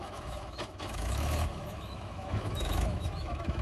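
Mahindra 585 DI XP Plus tractor's four-cylinder diesel engine working under load as the tractor climbs a sand dune. The engine sound gets louder about a second in and again near the end.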